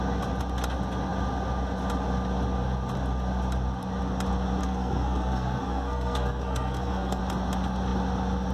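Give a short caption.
Jet airliner engines running steadily at taxi power, heard inside the passenger cabin as a low rumble with a few steady whining tones.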